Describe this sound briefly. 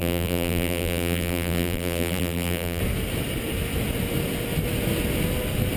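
Wind buffeting the microphone and tyre rumble from a mountain bike coasting down a paved road.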